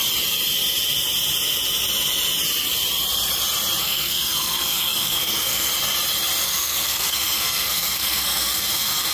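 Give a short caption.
Brazing torch flame hissing steadily as it heats a copper refrigerant line joint.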